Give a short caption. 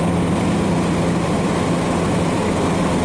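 Cessna 150's four-cylinder Continental O-200 engine and propeller heard from inside the cabin in flight: a steady, loud drone with a constant-pitch hum that does not change.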